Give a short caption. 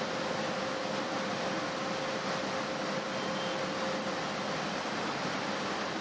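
Loud, steady rushing noise of factory machinery, with a faint steady hum running through it.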